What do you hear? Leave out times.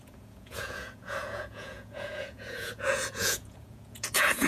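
A man doing push-ups close to the microphone, huffing and grunting with forceful breaths.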